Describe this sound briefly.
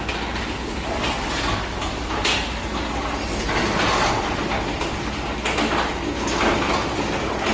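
Chain-drive garage door opener running and raising a new CHI model 2250 steel sectional garage door.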